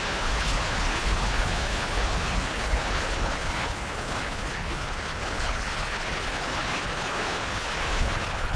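Steady wash of low surf with wind buffeting the microphone, the wind growing louder in gusts near the end.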